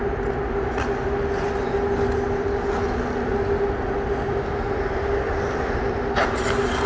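Steady machine hum with two held tones, from the rink's equipment, and a figure skate's blades scraping the ice briefly about half a second in and again near the end.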